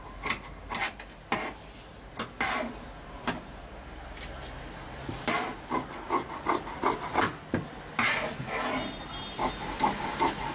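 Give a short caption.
Large steel tailor's shears cutting black tracksuit fabric: runs of crisp snips as the blades close again and again through the cloth.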